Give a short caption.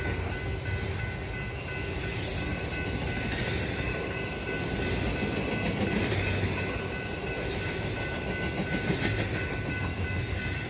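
Double-stack intermodal freight train rolling past.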